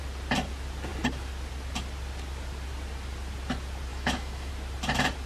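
A handful of sharp, irregularly spaced clicks, the last a quick cluster of several near the end, over a steady low hum.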